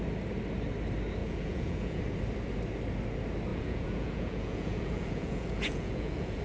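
Wind buffeting the microphone, a steady low rumble, with one sharp click about five and a half seconds in.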